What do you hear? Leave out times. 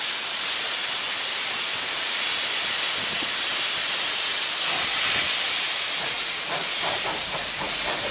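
Small steam locomotive hissing loudly and steadily as it vents steam, white steam blowing from its open cylinder drain cocks.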